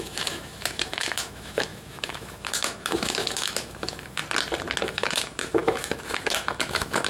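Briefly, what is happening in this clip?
Clear plastic disposable piping bag crinkling and rustling as it is gripped and handled, in a dense run of irregular crackles.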